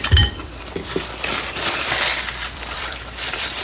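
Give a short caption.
A person quietly chewing a mouthful of lo mein noodles.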